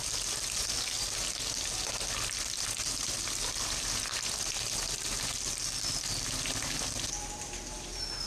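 Hot oil sizzling and crackling, with frequent sharp pops, around whole parboiled potatoes shallow-frying in a steel kadhai as they are cooked toward golden brown. The sizzle drops away abruptly about seven seconds in.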